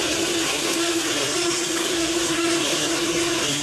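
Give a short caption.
Electric mixer-grinder running steadily, its motor grinding roasted whole spices (cumin, coriander seed, dried red chillies, black pepper) to a fine powder in the dry grinding jar.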